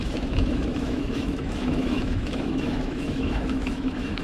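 Mountain bike rolling along a dirt singletrack: a steady hum of the tyres on the ground, wind rumble on the microphone, and small clicks and rattles from the bike over bumps.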